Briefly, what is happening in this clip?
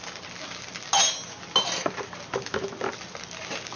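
Food sizzling as it fries on a street-stall cooktop, with sharp clinks of metal cooking utensils several times.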